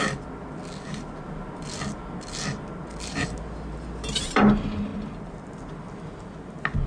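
Soft wet eating sounds of a person biting and chewing ripe mango, in short strokes about once a second. About four and a half seconds in, a single sharp clink of dishware, the loudest sound.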